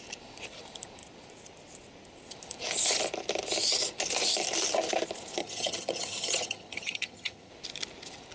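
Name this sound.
plastic handling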